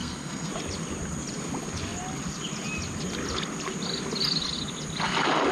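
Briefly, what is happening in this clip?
Scattered short bird chirps over a steady high drone.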